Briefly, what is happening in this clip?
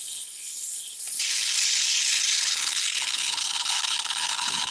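Angle grinder with a thin cutoff wheel cutting through a steel ratchet, the motor's whine bending up and down as the wheel bites.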